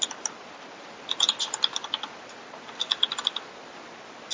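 Corsair K70 mechanical keyboard being typed on, faint: two quick runs of keystrokes, with a single sharper click near the end.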